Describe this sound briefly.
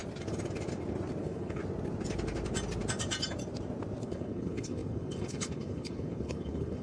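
Hoof trimming on a horse's overgrown hoof: hoof knife and nippers scraping and clipping the horn in many short sharp clicks and scrapes, over a steady low rumble.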